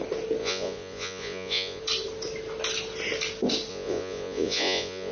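People eating with spoons and fingers: irregular small clicks and scrapes of spoons on plates, with chewing. The loudest click comes about five seconds in, over a faint steady hum.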